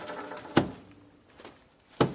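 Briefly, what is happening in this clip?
Rabbit noises.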